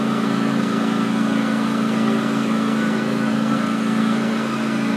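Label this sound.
lawn tractor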